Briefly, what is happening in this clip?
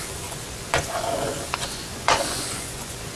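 A straight razor honed on a fine-grit Naniwa water stone in a pyramid edge refresh.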